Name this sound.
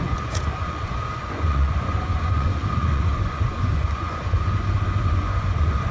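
rumble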